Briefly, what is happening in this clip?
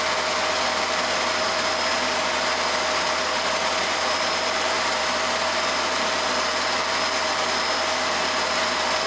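Steady mechanical hum with hiss and a few held tones, unchanging throughout.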